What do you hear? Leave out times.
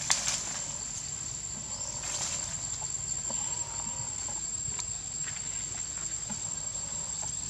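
Forest ambience: a steady high-pitched insect drone throughout.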